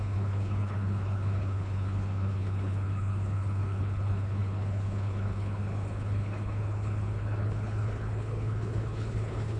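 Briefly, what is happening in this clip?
Heavy earthmoving machine's diesel engine running steadily, its pitch drifting slowly up and down.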